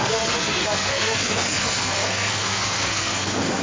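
A fire hose spraying water onto burnt, smouldering peat ground: a steady hiss, with faint voices in the background.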